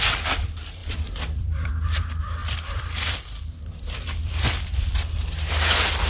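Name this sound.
footsteps in leaves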